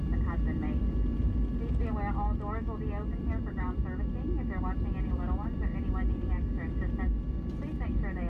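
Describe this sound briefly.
Cabin noise of a Boeing 737-800 taxiing on its CFM56 engines at idle, heard from a seat behind the wing.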